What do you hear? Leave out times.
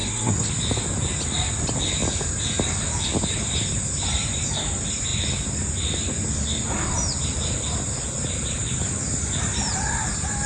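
Evening ambience: a steady chorus of crickets and other insects over a low rumble.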